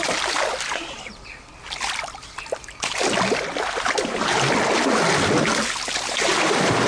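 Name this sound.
water splashing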